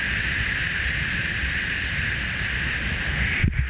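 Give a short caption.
Freefall airspeed wind rushing over a helmet-camera microphone.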